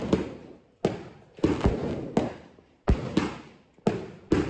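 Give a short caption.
Aerial firework shells bursting overhead.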